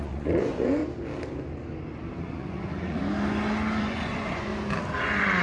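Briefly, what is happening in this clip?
Car engine and exhaust pulling away through the gears: the pitch climbs slowly.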